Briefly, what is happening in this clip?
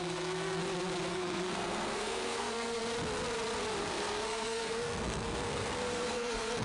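QAV250 racing quadcopter's brushless motors and propellers whining, heard from the onboard camera.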